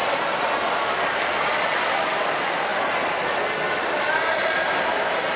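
Steady babble of many overlapping voices echoing in an indoor swimming pool hall, with no single voice standing out.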